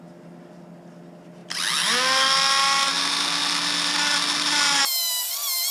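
Cordless Dremel rotary tool with a right-angle attachment spinning up about one and a half seconds in, then running at high speed as its small disc works the edge of a plywood part. Its whine wavers in pitch near the end as the disc meets the wood.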